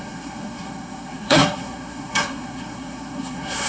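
A cup set down on a kitchen counter with one sharp knock, then a lighter tap about a second later, and a short breathy hiss near the end.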